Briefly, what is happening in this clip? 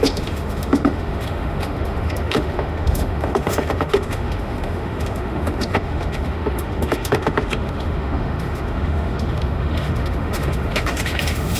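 White domestic duck dabbling its bill in a shallow tub of water as it catches and swallows live mud loaches: irregular small splashes, drips and sharp bill clicks, over a low background rumble.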